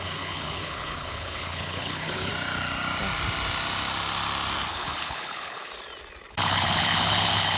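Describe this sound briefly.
Handheld cordless power saw running with a steady motor whine while brush is cut.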